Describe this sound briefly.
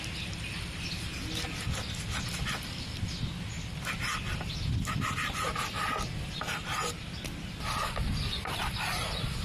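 Kitchen knife slicing through raw beef heart on a wooden chopping board: soft, uneven scraping and rubbing strokes.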